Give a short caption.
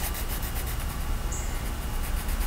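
A crayon scribbling back and forth on paper, faint and steady, as an area is coloured in.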